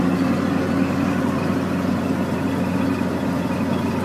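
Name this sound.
boat engine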